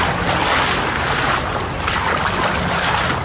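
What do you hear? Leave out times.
Vehicles driving through knee-deep floodwater: a steady wash of water pushed aside by tyres, with engines running underneath.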